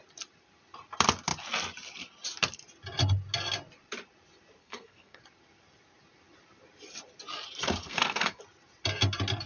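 Clatter and rattling from handling a home-theatre amplifier circuit board and small parts on a workbench, coming in two spells of short bursts, each with a dull knock.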